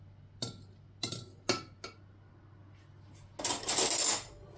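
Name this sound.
water pouring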